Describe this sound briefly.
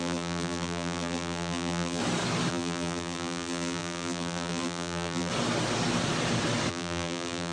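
Salmon fillets frying in butter in a pan on a gas burner, a steady hiss over a steady low hum.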